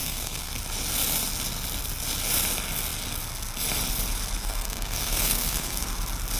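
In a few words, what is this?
torch flame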